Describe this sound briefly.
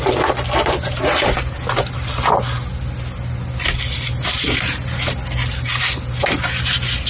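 Loose paper pieces being shuffled and rustled through by hand, with scattered light taps and rubs.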